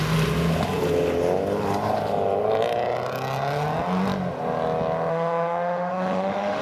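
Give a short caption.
Performance car engines driven hard, the engine note climbing and dropping several times as the cars accelerate and change gear through a corner.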